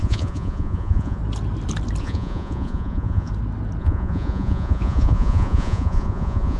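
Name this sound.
fish splashing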